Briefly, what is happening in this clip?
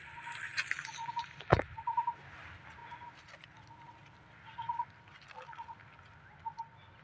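Outdoor ambience.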